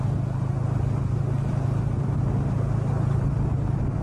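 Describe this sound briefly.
Steady low engine drone with road and wind noise from the vehicle carrying the camera, cruising at an even speed.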